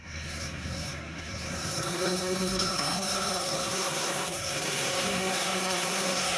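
DJI Phantom 4 Pro quadcopter's four propellers buzzing with a high whine. The pitch rises over the first couple of seconds as the motors speed up, then holds steady as it hovers, with a brief dip about halfway through.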